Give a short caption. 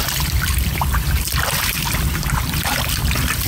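Small, scattered splashes and sloshes of shallow muddy pond water over a steady low rumble.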